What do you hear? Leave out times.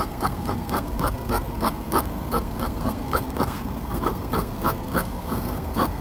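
Steel-nibbed dip pen scratching on paper in short hatching strokes, faint.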